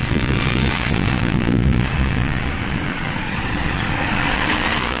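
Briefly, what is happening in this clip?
Rushing noise from a bicycle moving along an asphalt road: wind across the microphone and tyres rolling on the tarmac.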